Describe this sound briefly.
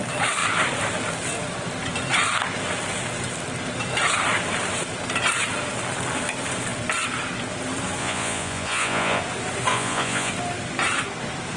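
Chestnuts and hot black roasting stones churning in a motor-stirred iron roasting pan, sizzling as mizuame syrup is added.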